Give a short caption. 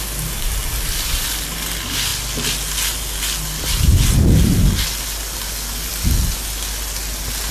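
Shredded cabbage, carrot and chicken sizzling in a non-stick wok while a wooden spatula stirs and scrapes them, with short scrapes throughout.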